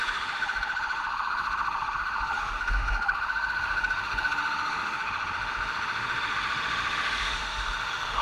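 Police motorcycle siren sounding continuously with a fast warble during a pursuit, over the low rumble of motorcycle engines and wind. Short rising-and-falling chirps come in near the end.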